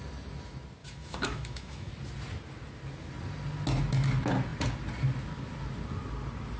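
Handling noise: a few faint clicks, then a quick run of sharp knocks and clicks about four seconds in, over a low steady hum.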